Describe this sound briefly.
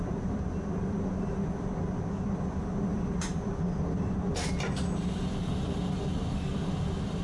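Cab of an NS ICM electric multiple unit under way: steady rumble of the running train with a low hum. A few sharp clicks cut through it.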